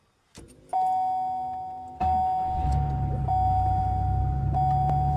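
A ringing tone at one pitch, struck about every second and a half and fading between strikes, over a low steady hum that comes in about two seconds in.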